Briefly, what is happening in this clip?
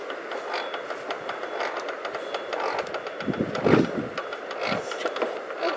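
Shovels scraping into a pile of earth and loose dirt landing on a coffin, with irregular scraping and clattering and a few dull thuds.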